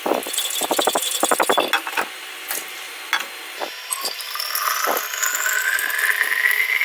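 Water sloshing in a stainless-steel Stanley thermos as it is shaken to rinse it, with a few knocks against the flask. Then water is poured into it, with a pitch that rises steadily as the bottle fills.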